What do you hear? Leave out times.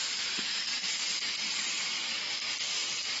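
Model railway container wagons rolling past on the track: a steady high hiss of the wheels with many small clicks running through it.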